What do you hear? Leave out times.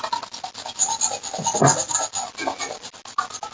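Toothbrush bristles scrubbing a corroded printed circuit board, a memory expansion card, in a shallow tub of water to clear battery corrosion: a soft, scratchy brushing.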